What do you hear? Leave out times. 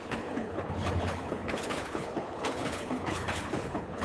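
Clickety-clack of a moving passenger train's wheels on the rails: a fast, uneven run of sharp clicks over a steady rumble.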